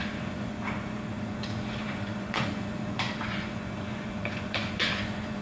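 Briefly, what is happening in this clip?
A few light, sharp clicks and taps of a spatula and a ceramic bowl against a stainless steel tin as soft liver pâté mixture is scraped in.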